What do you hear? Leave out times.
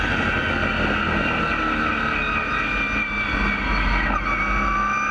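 Race car engine at racing speed, heard from inside the cockpit.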